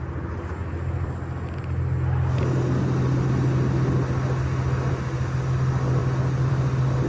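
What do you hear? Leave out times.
JR Hokkaido diesel limited express train running, heard from on board: steady rumble and rush of wheels on rail.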